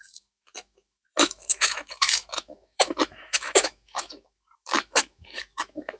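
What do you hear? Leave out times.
Close-miked eating sounds: chewing and crunching of food in irregular clusters of wet clicks, separated by short silences.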